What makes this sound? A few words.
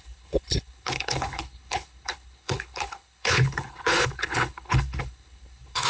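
rustling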